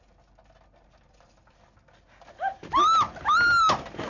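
A woman screams twice, two loud cries that rise and fall, as a man collides with her bicycle and knocks it over. A sharp crash comes at the end of the second scream.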